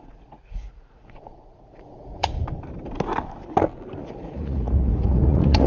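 Skateboard rolling on pavement, its wheel rumble building over the last few seconds, with several sharp clacks.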